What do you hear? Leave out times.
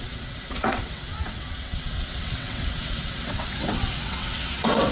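Spice-rubbed chicken breasts sizzling in a hot cast-iron grill pan.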